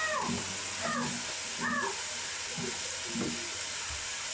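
About five short vocal calls, each rising then falling in pitch, spread over the first three and a half seconds, over a steady hiss.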